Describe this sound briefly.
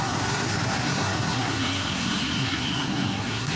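Steady rush of running stream water.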